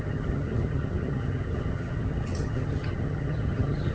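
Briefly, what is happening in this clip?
Steady low room hum that swells and dips slowly, with a few faint scattered clicks and taps.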